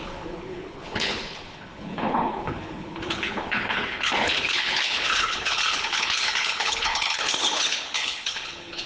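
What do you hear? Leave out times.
Metal clanking and knocking from a steel pulling chain and clamps being handled on a frame-straightening bench.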